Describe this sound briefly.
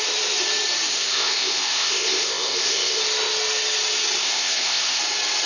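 Handheld electric belt sander running steadily with a constant motor whine under the hiss of its belt sanding the rusty top of an old turntable housing.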